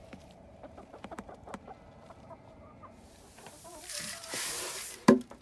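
Hens clucking softly, then a loud rustling and scuffling from about three seconds in, with one sharp knock shortly before the end.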